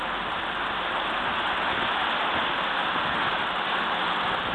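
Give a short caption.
Tugboat running its engines close by, a steady rushing noise with a faint low hum, as its propellers churn the water.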